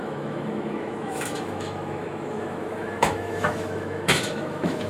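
Several sharp knocks of short wooden blocks being handled and set against each other, the loudest a little past three seconds and just past four, over a steady low hum.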